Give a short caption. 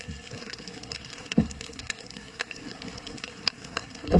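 Underwater water sound: gurgling and bubbling.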